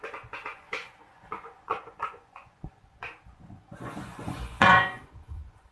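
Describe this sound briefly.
Wooden spatula knocking and scraping against a metal wok as a thick blended spice paste is poured in from a blender jug and stirred.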